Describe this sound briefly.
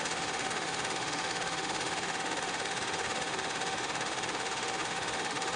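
Steady hiss with a constant thin whine running under it, level and unchanging throughout, with no distinct events.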